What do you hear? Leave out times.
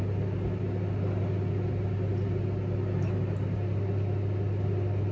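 Microwave oven running with a steady hum.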